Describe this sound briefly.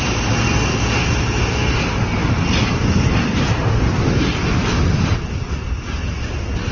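Boeing 737-800's CFM56-7B jet engines running at idle while the airliner holds position on the taxiway.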